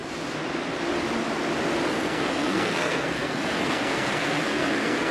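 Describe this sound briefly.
Several motocross bikes racing round an indoor dirt track, their engines revving and falling back as they take jumps and turns, the sound filling the hall.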